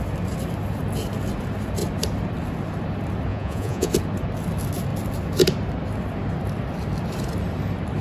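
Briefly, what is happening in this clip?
Kitchen knife filleting a saddle of hare on a plastic cutting board: quiet cutting and scraping along the bone.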